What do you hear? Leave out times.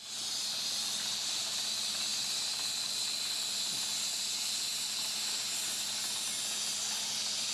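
Hanfa HFW200L crawler water well drilling rig drilling into hard rock.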